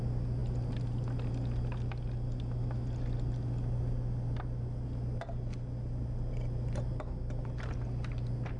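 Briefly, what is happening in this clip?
Water poured from a sample bottle into a Quanti-Tray, over a loud steady low machine hum.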